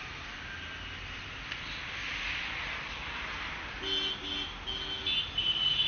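Road traffic noise, then from about four seconds in vehicle horns honking in a series of short toots, followed by a higher-pitched horn sounding in longer blasts near the end.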